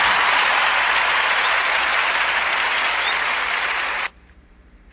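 Applause, an even wash of clapping that cuts off suddenly about four seconds in, leaving a faint low hum.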